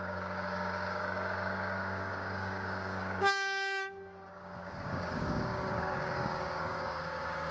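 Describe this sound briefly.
Diesel engine of a TR-class shunting locomotive running as it approaches, its steady low note growing louder.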